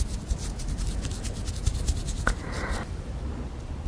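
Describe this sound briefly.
Makeup brush bristles worked close to the microphone.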